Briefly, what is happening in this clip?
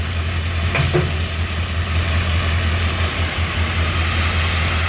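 Crushed ballast stone pouring from the open hopper doors of a slowly moving ballast car.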